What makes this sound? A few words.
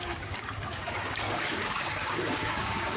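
water splashing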